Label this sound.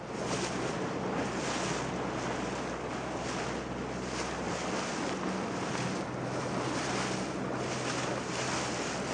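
wind and water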